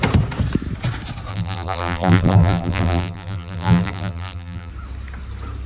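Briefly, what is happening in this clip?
Plastic engine air box and its ribbed rubber intake tube being worked loose and lifted out, giving irregular plastic knocks and rattles.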